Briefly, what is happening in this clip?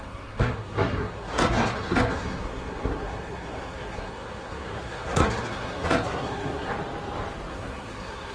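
Road vehicles crossing a railway level crossing: engines running low.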